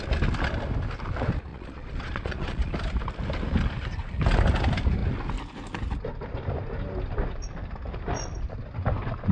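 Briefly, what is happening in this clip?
Mountain bike riding fast down a rough dirt forest trail, heard from an action camera mounted on the rider or bike: tyres rumbling over dirt, roots and stones.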